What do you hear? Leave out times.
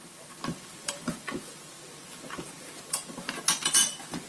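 Irregular small metallic clicks and ticks of a dimple pick working inside a Mul-T-Lock dimple padlock.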